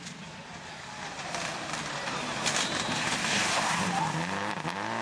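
A Subaru Impreza rally car's turbocharged flat-four engine grows louder as the car approaches at speed and passes close by, with tyre noise on the wet tarmac. Near the end the engine note climbs steadily as the car accelerates away.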